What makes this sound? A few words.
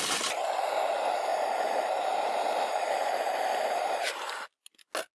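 gas torch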